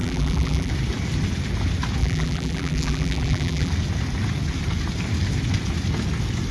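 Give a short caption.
Rain falling steadily in a thunderstorm, a constant unbroken rush.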